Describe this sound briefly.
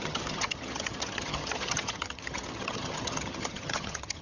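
Rain falling on a camera and its wet microphone: a dense, irregular crackle of close drops hitting it.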